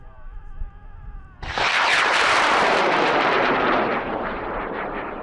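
High-power rocket motor lighting and lifting off: a sudden loud rush of noise about one and a half seconds in, sweeping down in pitch and slowly fading as the rocket climbs away.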